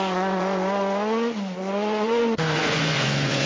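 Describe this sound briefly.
Several rally cars on a loose gravel stage, one after another, engines revving hard with pitch that climbs and drops sharply at each gear change and lift-off as they slide through the corners.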